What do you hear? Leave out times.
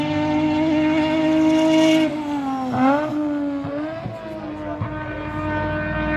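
Race car engines at high revs as cars pass on the circuit. The pitch climbs through each gear and drops at the shifts, and the sound changes abruptly several times as one pass gives way to another.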